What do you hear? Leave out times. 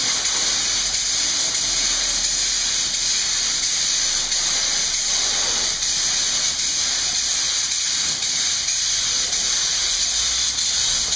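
Compressed-air gravity-feed paint spray gun hissing as it sprays paint onto a boat hull.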